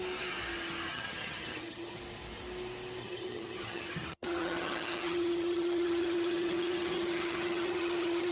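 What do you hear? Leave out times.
Kärcher Puzzi 10/1 spray extractor's suction motor running steadily.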